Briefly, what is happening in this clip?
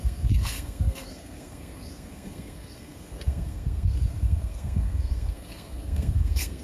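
Outdoor ambience.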